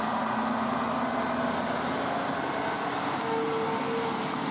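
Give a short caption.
Loaded Tata multi-axle tipper lorry's diesel engine labouring as it climbs a steep hairpin bend and passes close by.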